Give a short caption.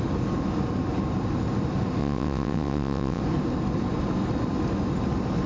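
Airbus A330 cabin noise on approach to landing: the steady rumble of the jet engines and rushing air, heard from a window seat beside the engine, with a faint steady whine above it.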